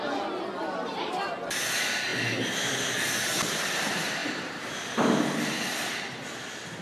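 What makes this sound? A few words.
breathing apparatus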